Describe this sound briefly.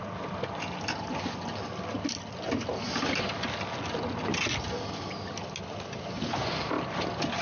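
A 300 hp Yamaha outboard runs steadily at low speed, with scattered clicks and knocks from handling on the boat's deck.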